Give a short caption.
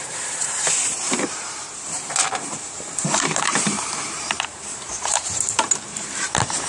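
Scattered light clicks, taps and rattles of hands and a tool working in a car's engine bay, undoing a wire tie that holds the brake vacuum pipe to the throttle cable.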